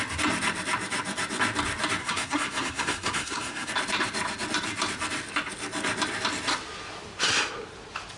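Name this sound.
wire brush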